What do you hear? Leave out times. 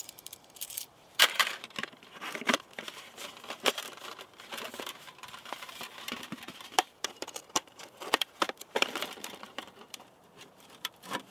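Camping gear being handled while a hot tent and its small wood stove are set up: many irregular sharp clinks, knocks and rattles.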